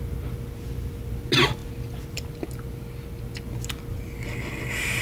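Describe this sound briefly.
Drags on a Mutation X V3 rebuildable dripping atomizer firing a single coil at 40 watts.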